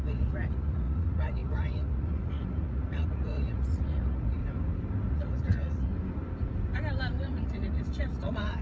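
Steady low rumble of a car on the move, heard from inside the cabin, with indistinct talking over it, busiest near the end.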